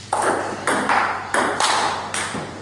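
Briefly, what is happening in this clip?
Table tennis rallies: the ball clicking back and forth off the paddles and the Butterfly table top in several bursts of rapid knocks, with short pauses between points.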